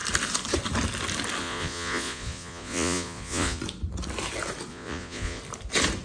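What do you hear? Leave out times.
Hands kneading, squeezing and folding a large mass of fluffy slime mixed with clay, glitter, sprinkles and foam beads. It makes a steady crinkly squishing with many irregular small clicks and pops.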